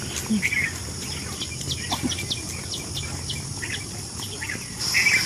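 Birds chirping in short, quick calls scattered throughout, over a steady high insect drone that grows louder near the end.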